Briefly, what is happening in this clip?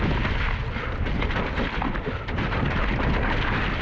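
Mountain bike riding fast down a wet, muddy trail: a deep, steady rumble of wind buffeting the microphone, with the bike's rattle and the knocks of the tyres over ruts and roots.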